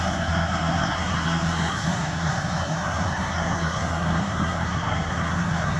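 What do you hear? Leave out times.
John Deere S790 combine harvester running steadily while harvesting wheat, its diesel engine and threshing machinery making a deep, even drone.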